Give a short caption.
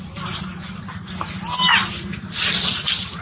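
Young macaques squeaking and screeching in short, high-pitched bursts at irregular intervals.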